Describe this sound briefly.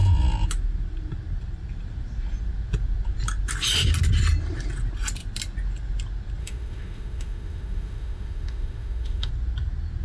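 Handling noise from a router circuit board and its small parts being moved and fitted by hand on a workbench: scattered light clicks and taps.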